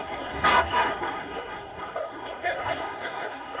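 A car horn sounds once, briefly, about half a second in, over the steady hubbub of a crowd and scattered shouting voices.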